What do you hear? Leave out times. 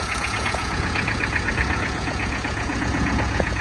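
Tata Ace mini tipper truck's engine idling steadily with a fast, even clatter. A few sharp clicks are scattered through it.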